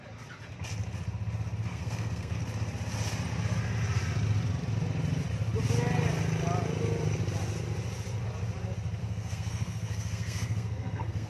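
A small engine running steadily with a low, even drone that gets louder about half a second in, with people talking over it around the middle.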